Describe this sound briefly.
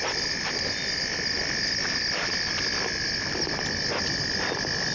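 Night chorus of insects and frogs.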